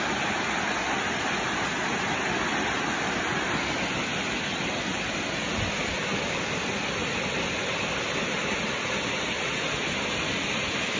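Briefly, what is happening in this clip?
Waterfall pouring down a steep rock face, a steady, dense rush of falling water.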